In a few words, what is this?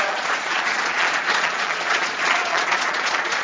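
audience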